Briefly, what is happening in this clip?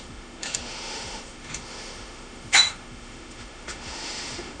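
Metal clicks and clinks as the milling machine's locks, handles and vise are worked by hand, over a faint steady hum.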